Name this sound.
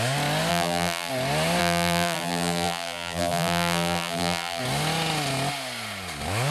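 chainsaw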